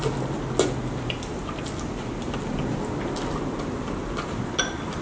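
A child eating noodles with plastic training chopsticks from a bowl: faint, scattered small clicks and taps of chopsticks and bowl.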